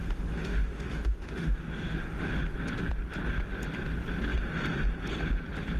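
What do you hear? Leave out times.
A pony's hooves beating a regular rhythm on a dirt track, heard from the saddle, with a steady low rumble on the microphone.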